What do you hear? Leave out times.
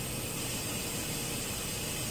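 GE Profile top-load washer filling with water for its rinse cycle: a steady hiss of water running into the tub.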